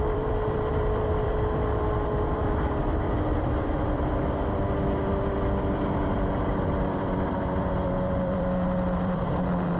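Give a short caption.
Formula 1000 race car's engine running at part throttle, heard onboard, its pitch sinking slowly, with wind and tyre noise underneath.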